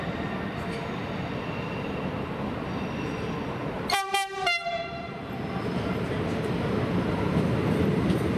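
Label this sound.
train horn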